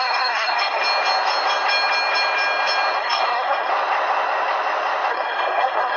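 Piko V 211 H0 model locomotive's sound decoder ringing its bell in rapid strokes, about four a second, which stop a little over three seconds in. Under it runs the steady idling sound of the model's simulated diesel engine, played through its small built-in speaker.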